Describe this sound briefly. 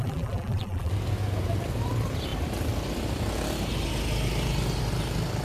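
Street traffic.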